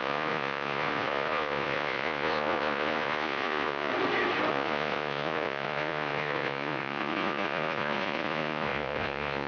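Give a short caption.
CB radio receiver hissing with band static on an open channel between skip transmissions, with faint whistling tones drifting in and out.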